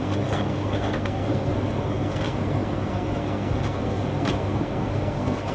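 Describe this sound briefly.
Steady low mechanical hum, like a room fan or air conditioner, with a few scattered small clicks and scrapes of a carving tool cutting into pumpkin flesh.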